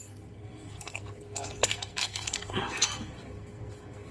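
Scattered light metallic clinks and knocks of heavy steel parts being handled and set in place for pressing in a bushing, a few short strikes with a brief ring.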